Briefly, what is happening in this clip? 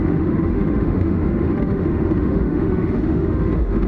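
Steady rumble and hum inside a jet airliner's cabin as it taxis after landing, its engines at taxi power, with a faint steady whine above the rumble.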